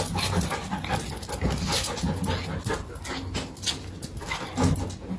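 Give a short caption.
Two small dogs play-wrestling on concrete: quiet panting with an irregular run of short scuffles and clicks from their paws.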